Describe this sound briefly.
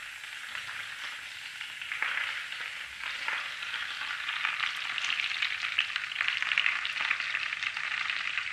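Goose roasting in a covered glass roasting dish.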